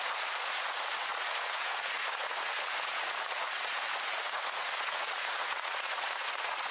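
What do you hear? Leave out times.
Heavy rain falling, a dense, steady crackling hiss of countless drops.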